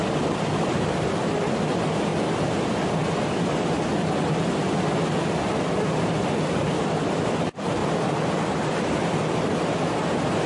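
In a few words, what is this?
stream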